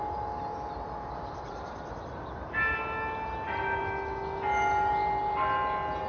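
Church bells ringing. Several bells of different pitch are struck one after another, about once a second from a little before halfway in, and each note rings on as it fades.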